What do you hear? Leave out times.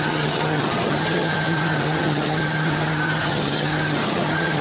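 Gardena electric grass trimmer running with a steady motor hum.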